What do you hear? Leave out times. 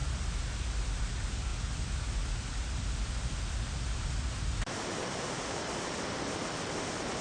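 Rushing floodwater and heavy rain, a steady, loud noise.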